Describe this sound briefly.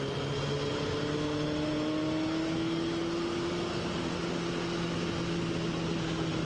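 Suzuki GSX-R sport bike's inline-four engine running under way, with steady wind and road noise.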